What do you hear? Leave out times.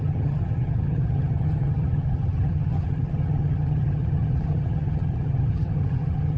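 Steady low drone of a semi-truck's diesel engine idling, heard from inside the cab, with a few faint clicks over it.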